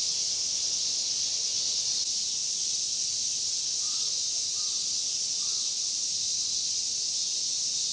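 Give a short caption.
A steady summer chorus of cicadas, a dense high-pitched hiss that keeps on without a break.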